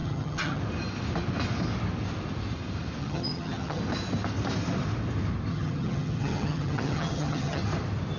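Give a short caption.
Double-stack intermodal freight train rolling past at steady speed: a continuous low rumble of its well cars, with a rapid, uneven run of clicks as the wheels cross rail joints.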